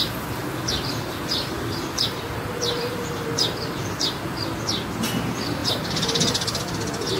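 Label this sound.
rooster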